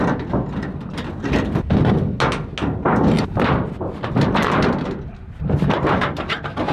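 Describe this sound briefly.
Thin, rusted sheet-metal barn roofing being pried up with a claw hammer and torn and bent back by hand. There are repeated metallic knocks, clanks and crinkling.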